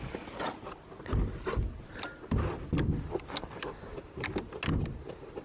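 A wooden plank door being shut and latched: irregular metallic clicks and rattles as its steel slide-bolt latch is worked by hand, with several dull knocks of the wooden door.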